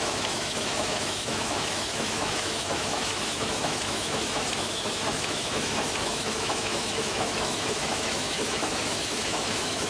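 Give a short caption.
Triple-expansion steam engine of the steamship Shieldhall running steadily: a dense, even mechanical clatter with steam hiss.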